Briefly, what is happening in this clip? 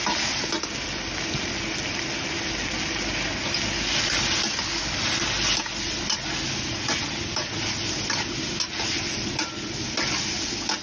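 Squid stir-frying and sizzling in a wok of spicy sauce.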